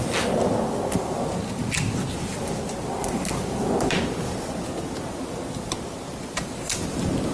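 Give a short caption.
Pruning secateurs clicking and snipping at the freshly cut branch stub of a Japanese white pine bonsai.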